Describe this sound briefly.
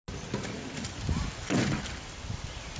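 Kick scooter wheels rolling with a low rumble, broken by a few sharp clacks as the scooter hits a plywood board and the ground.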